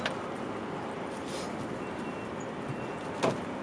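A few sharp clicks and knocks from someone getting into a car through its open driver's door: two quick clicks right at the start and a louder knock about three and a half seconds in, over a steady low outdoor hiss.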